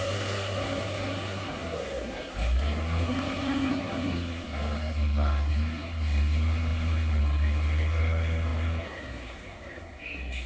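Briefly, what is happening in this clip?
Heavy diesel engine of construction machinery running and revving up and down.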